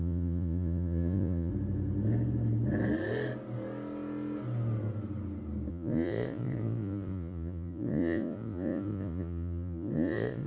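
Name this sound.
pickup truck engine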